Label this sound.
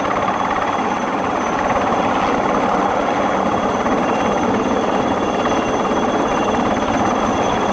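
helicopter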